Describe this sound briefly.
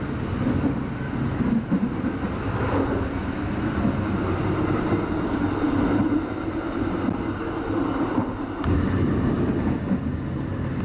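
Passenger train running, heard from the vestibule by the carriage doors: a steady rumble of wheels on the track with scattered knocks and rattles.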